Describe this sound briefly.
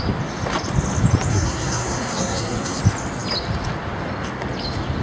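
Small birds chirping, with short high calls scattered through, over a steady outdoor background hiss.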